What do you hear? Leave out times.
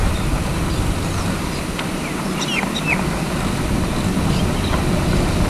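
Wind buffeting a GoPro Hero 5's microphone on the handlebars of a moving bicycle, over a steady low rumble from the tyres on the road.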